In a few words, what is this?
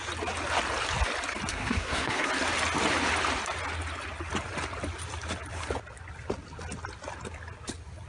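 water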